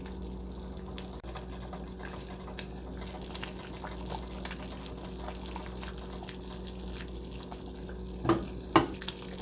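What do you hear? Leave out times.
Thick stew simmering in a saucepan, bubbling with scattered small pops over a steady low hum.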